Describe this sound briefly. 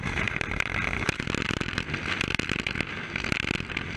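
Norfolk Southern freight train running directly over a GoPro on the rail.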